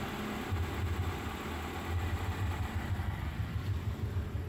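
2014 Suzuki APV's 1.6-litre four-cylinder petrol engine idling with a low, uneven throb, on a test run that the seller rates as tested good.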